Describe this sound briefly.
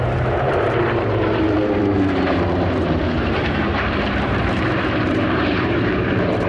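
Three Hawker Sea Furys' Bristol Centaurus 18-cylinder sleeve-valve radial engines running together in a loud, steady formation flypast.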